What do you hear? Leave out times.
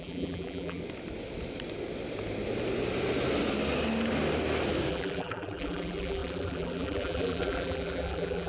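Wind noise on the microphone and tyre noise from a road bicycle coasting and slowing on a wet road, fading as it slows, with a few sharp ticks.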